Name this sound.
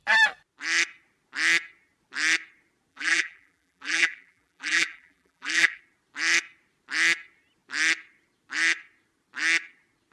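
duck call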